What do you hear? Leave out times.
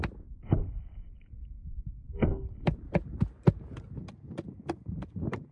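Heavy meat cleaver chopping raw meat and fat on a wooden board: hand-mincing meat for a pie filling. The chops come in a quick, uneven run.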